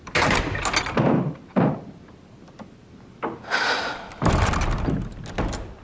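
Footsteps and a heavy carved wooden door being opened and shut, in two bouts of knocks and thuds, the heavier one near the end.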